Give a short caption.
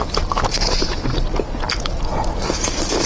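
Close-miked chewing of grilled, spice-coated skewered meat: irregular wet clicks and smacks of the mouth, over a low steady hum.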